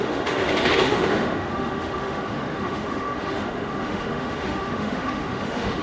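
Narrow-gauge steam tank locomotive moving slowly, with a loud rush of steam about a second in, then a steady high squeal over its running noise, typical of wheel flanges on a curve.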